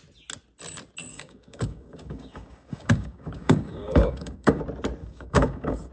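Irregular metallic clicks and knocks from a hand tool being worked on a seat-belt mounting bolt in the floor of a 1977 Corvette, roughly two a second, with heavier thuds in the second half.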